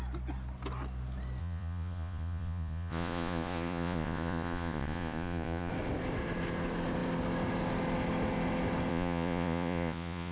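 A small boat's motor running steadily under way. About three seconds in, the sound jumps to a louder rushing run with the engine still audible, and near the end it drops back to the lower, steadier drone.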